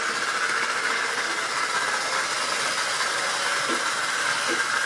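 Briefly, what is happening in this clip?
A model railway train running on sectional track: the steady whine of a small electric locomotive motor, with the wagons' wheels rattling over the rail joints.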